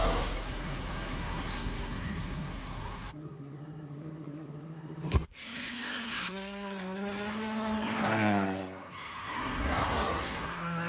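Two race cars, a Mazda RX-7 FC and a Mitsubishi Lancer Evolution III, being driven hard, with tyres squealing through the corners and engines revving, their pitch rising and falling through the gears. It starts loud and suddenly, with a single sharp knock about halfway through.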